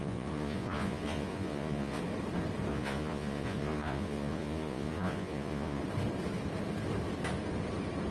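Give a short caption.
Indesit IDC8T3 8 kg condenser tumble dryer running mid-cycle: a steady low hum from the turning drum and motor.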